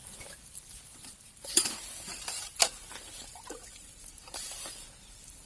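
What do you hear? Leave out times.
Hand squishing and tossing ivy gourd pieces in a thick flour and spice coating in a metal mixing bowl: irregular soft rustling and squelching.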